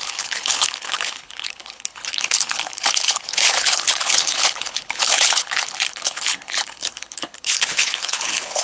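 Thin clear plastic bags crinkling as small zip-lock packets of diamond painting drills are handled and slid into a larger plastic bag, in irregular rustling bursts with brief pauses.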